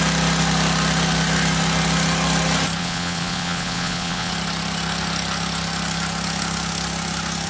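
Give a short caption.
Small portable gasoline water pump engine running steadily under load as it pumps water out of a tidal rock pool.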